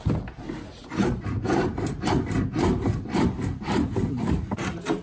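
Hand-pulled edge tool shaving the face of a split wooden board, in quick repeated scraping strokes about two or three a second.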